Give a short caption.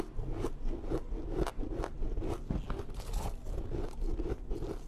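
Close-up biting and crunching of frosty frozen blocks, a steady run of crisp crunches and chews.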